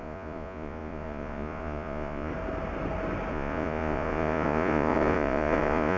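Diesel shunting locomotive running light as it approaches and passes close, its engine and wheels growing steadily louder, with a steady whine running through the noise.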